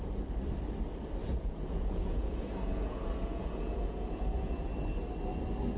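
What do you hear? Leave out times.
Hong Kong double-decker tram running, with a steady low rumble from the car and its wheels on the rails.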